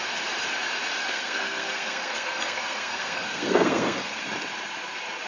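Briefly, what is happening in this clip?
Intercity express passenger coaches rolling past: a steady rush of wheels on rail.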